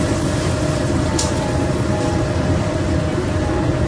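A metal spatula scrapes and pushes stir-fried beef and cucumber out of a wok onto a plate, with a short scrape about one and a half seconds in. Under it runs a steady low rumble with a faint hum.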